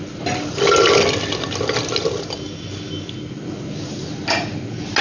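Soaked, drained kidney beans tipped from a glass bowl into a pressure cooker: a wet slide and patter of beans about half a second in, then a few small clatters. A sharp knock near the end.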